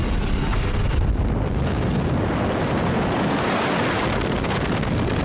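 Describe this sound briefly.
Twin-engine propeller jump plane droning steadily inside the cabin at altitude.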